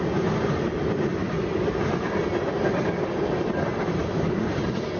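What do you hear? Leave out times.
Freight cars of a passing mixed freight train rolling by at speed: steady noise of steel wheels running on the rails, with light repeated clicking.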